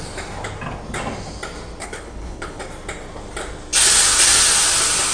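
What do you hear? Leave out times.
Merseyrail electric train's sliding passenger doors shutting.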